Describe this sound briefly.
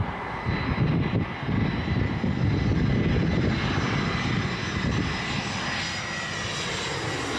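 Twin-engine jet airliners passing low on approach with landing gear down.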